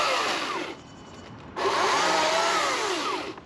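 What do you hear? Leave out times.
Greenworks Pro 60V 18-inch battery chainsaw cutting through sweetgum limbs: the electric motor's whine dips and recovers over and over as the chain bites into the wood.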